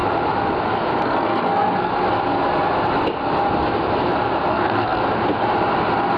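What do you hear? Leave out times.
A 1997 Orion V transit bus's turbocharged Detroit Diesel Series 50 inline-four diesel and Allison B400R automatic transmission running steadily under way, with a steady whine in the sound. The uploader says the turbocharger is slightly overblown.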